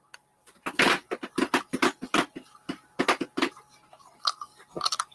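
Irregular sharp taps and clicks from objects being handled close to the microphone, starting about half a second in and coming several times a second.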